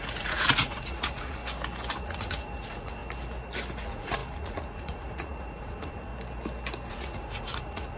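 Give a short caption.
Plastic binder pockets and paper banknotes rustling and crinkling as they are handled and flipped through, with scattered small clicks.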